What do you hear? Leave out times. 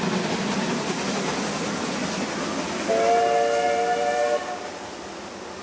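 Narrow-gauge steam train running past, its wheels and carriages clattering.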